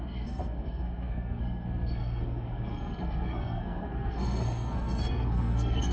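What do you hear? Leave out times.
CrossCountry Class 220 Voyager diesel-electric multiple unit pulling into a station platform.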